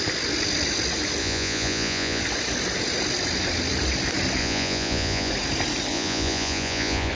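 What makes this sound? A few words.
running water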